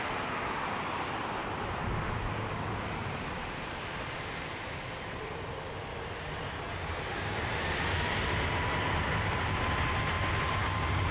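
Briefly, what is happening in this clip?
Boeing 737 MAX 8's CFM LEAP-1B turbofan engines running with a steady whine at low power.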